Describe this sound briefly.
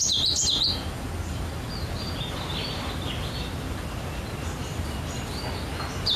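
Cinereous tit singing.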